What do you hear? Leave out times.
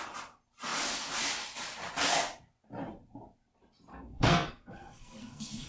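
Background room noises.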